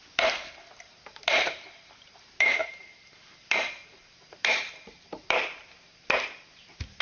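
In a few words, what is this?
log splitting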